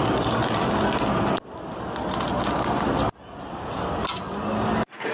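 Protective plastic film being peeled off a metal sheet: a crackling, tearing hiss that builds up and breaks off abruptly about every two seconds.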